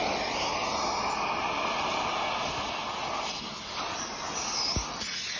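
Vacuum cleaner running, air rushing steadily through its hose and nozzle, easing a little past the middle, with a short knock near the end. It is not pulling well, which the user takes for a clog.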